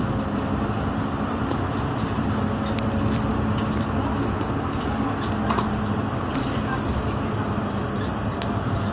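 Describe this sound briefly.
Bus cabin at road speed: steady engine drone and tyre noise with a low hum, and occasional light rattles.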